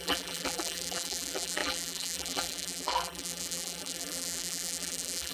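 Spatula scraping and tapping against a nonstick frying pan while stirring a bean and scrambled-egg stir-fry, over a soft frying sizzle. The stirring ends with a louder knock a little before three seconds in, leaving only the faint sizzle.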